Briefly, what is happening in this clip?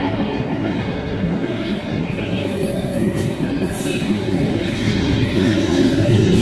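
Double-stack container train's well cars rolling past at close range.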